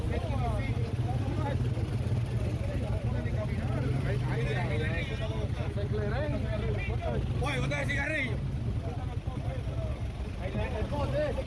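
Indistinct voices of several people talking over a steady low engine rumble, with one voice briefly louder about two-thirds of the way through.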